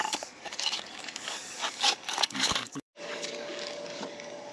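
Irregular scraping and knocking of metal debris and mud being handled off a fishing magnet. About three seconds in the sound cuts out for a moment, and afterwards a steady hum runs beneath the scraping.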